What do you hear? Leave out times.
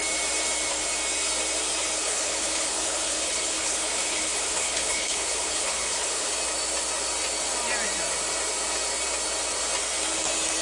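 Nutribullet blender running steadily, grinding sesame seeds into tahini, with a few light clicks from the jar.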